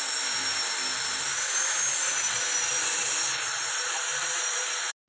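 Angle grinder grinding a leaf-spring-steel blade to sharpen its edge: a steady high whine over grinding noise, its pitch wavering a little under load, cut off abruptly near the end.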